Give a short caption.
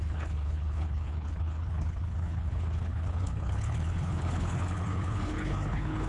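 Ursus tractor engine running steadily while cultivating a field.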